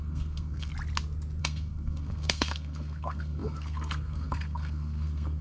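Wet mud squelching and water dripping and sloshing as a hand works down into a flooded mud crab burrow in mangrove mud, with scattered sharp wet clicks, the strongest cluster about two seconds in.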